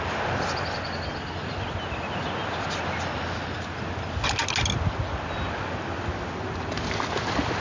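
Outdoor lakeshore ambience: a steady hiss of air and surroundings with a faint high chirp near the start, and a short rapid run of sharp clicks about halfway through.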